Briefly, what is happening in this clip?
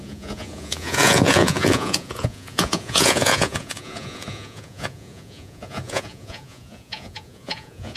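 Hand tools working at a car's oil drain plug as it is loosened.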